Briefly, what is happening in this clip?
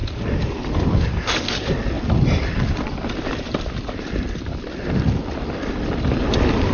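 Wind rushing over the camera microphone and the rumble and rattle of a mountain bike descending a dirt trail, with knocks as it hits bumps.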